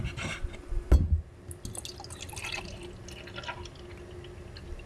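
Milk poured from a plastic bottle into a metal camping mug, a faint uneven trickle and splash. A few knocks come before it, the loudest about a second in.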